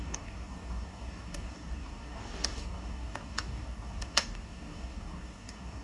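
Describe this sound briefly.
Light, irregular metallic clicks and ticks of a dimple flag pick working the pins inside a DOM iX dimple lock cylinder.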